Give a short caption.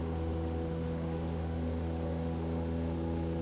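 Cessna 172 Skyhawk's single piston engine idling steadily while holding short for takeoff, a low, even drone with a faint steady high whine over it.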